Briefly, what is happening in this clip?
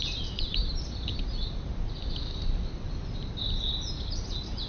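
Wild garden songbirds singing and calling in short, high phrases, one after another, over a steady low background rumble.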